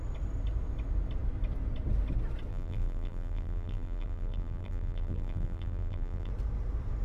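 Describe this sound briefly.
Volvo VNL860 semi-truck cruising at highway speed, heard from inside the cab: a steady low rumble of engine and road.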